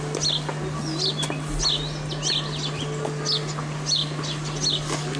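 A bird chirping over and over: short, high, falling notes about once or twice a second. Sharp clicks come at irregular intervals over a steady low hum.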